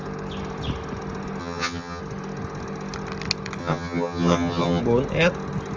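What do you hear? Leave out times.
Steady machine hum of running workbench equipment.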